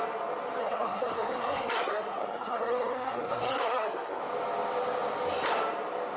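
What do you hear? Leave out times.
Impact hammer driving an open-end steel pipe pile.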